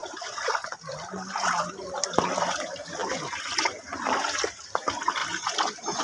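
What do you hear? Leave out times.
Shallow floodwater sloshing and splashing around the feet of people wading through it, irregular splashes over a steady rush of flowing water.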